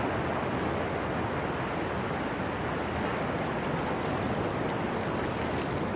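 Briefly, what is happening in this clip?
Ocean surf washing over the sand at the water's edge.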